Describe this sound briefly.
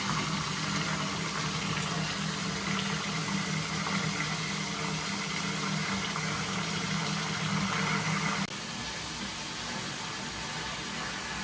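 Water running from a tap into a bathtub.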